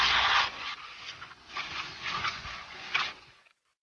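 A hand stirring and rubbing powdered fishing bait against a plastic bowl, a rough rustling scrape in uneven strokes. It is loudest in the first second and cuts off abruptly shortly before the end.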